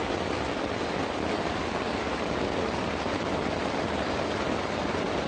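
Heavy rain falling steadily, an even hiss with no let-up.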